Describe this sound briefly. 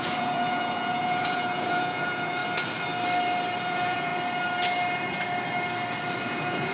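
Amtrak AEM-7 electric locomotive hauling Amfleet passenger coaches as it moves away along the track.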